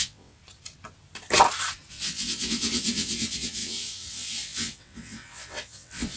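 Hands rubbing a freshly glued embossed cardstock layer flat onto a card base, pressing the liquid glue down: a run of quick, even back-and-forth strokes of skin on paper, about six a second, in the middle. Before and after the strokes there are lighter paper rustles and taps as the card is handled.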